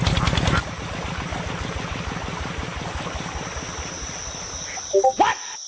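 Miniature model engine of a toy water pump running with a rapid, even beat, then stopping abruptly about half a second in as it runs out of fuel. Water trickles after that, a steady high insect chirring sets in, and a few short chirps come near the end.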